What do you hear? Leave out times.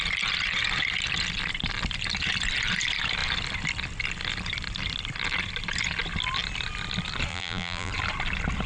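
Underwater water noise heard through an action camera's housing: a steady rush and trickle of water moving past.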